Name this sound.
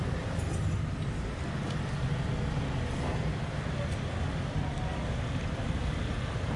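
road traffic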